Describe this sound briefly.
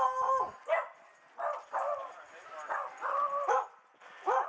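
Dog barking over and over in short pitched barks.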